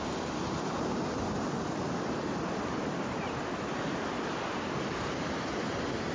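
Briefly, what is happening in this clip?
Atlantic Ocean surf breaking and washing up over the sand, a steady rush that swells and eases.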